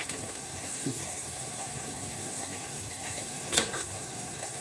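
Pieces of boiled beef being dropped into a collapsible plastic colander, with a few light clicks and one sharper knock nearly four seconds in, over a steady hiss.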